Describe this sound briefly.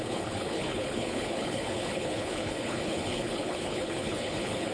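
F-16 fighter jet in flight, heard inside the cockpit: a steady, loud mix of jet engine and airflow noise under the canopy, with a constant hum at two fixed pitches and no change in level.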